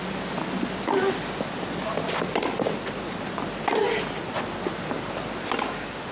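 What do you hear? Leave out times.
Tennis rally on a hardcourt.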